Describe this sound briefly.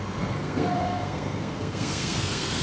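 Factory machinery noise in a melamine board laminating plant.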